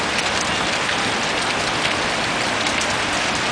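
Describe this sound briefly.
Freezing rain falling steadily: an even hiss with scattered light ticks.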